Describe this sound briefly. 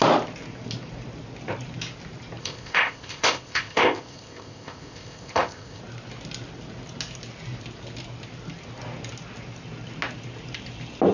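Scattered knocks, taps and clinks of cooking work: cauliflower florets broken apart by hand and handled in an iron frying pan, with cookware knocking now and then at irregular moments.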